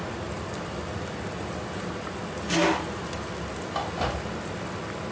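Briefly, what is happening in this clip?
Pot of sea bream soup at a steady rolling boil, a continuous bubbling hiss.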